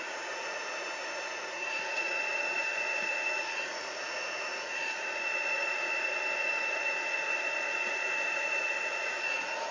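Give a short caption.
Small electric embossing heat gun blowing steadily.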